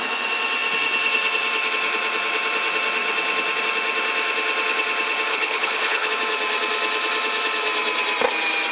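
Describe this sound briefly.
Bosch PSR 14.4 cordless drill running at a steady speed against a car's rusted floor pan, with a steady whine.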